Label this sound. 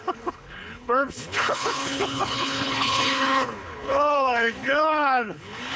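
snowmobile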